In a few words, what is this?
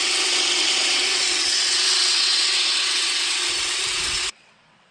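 cordless drill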